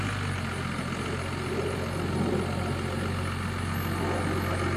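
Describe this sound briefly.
Pickup truck engine running steadily with a low hum while towing a long trailer loaded with round hay bales.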